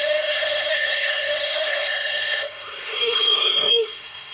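Miniature steam locomotive whistles: one steady whistle for about three seconds, then a second, lower-pitched whistle that swells for about a second, over a steady hiss of steam.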